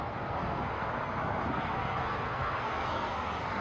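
Distant jet engine noise from a Boeing 767 freighter moving along the runway: a steady rushing sound with a low rumble beneath.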